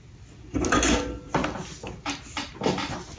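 Small handling sounds on a workbench as a wire is positioned for soldering: a short bump about a second in, then faint clicks and rustles.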